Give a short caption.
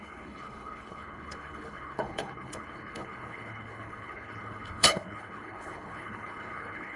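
A steady low hum with a few faint clicks.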